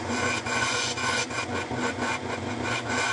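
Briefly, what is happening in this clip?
Homemade belt-driven wood lathe spinning a wooden plate, its motor running steadily underneath.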